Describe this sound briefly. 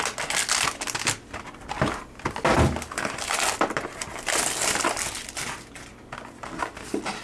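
Cardboard trading-card boxes being opened and handled, with a foil card pack crinkling and rustling. Three sharp knocks stand out, spread through the stretch.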